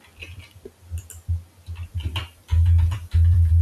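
Computer keyboard keys clicking irregularly as someone types, with a low rumble coming in a little over halfway through.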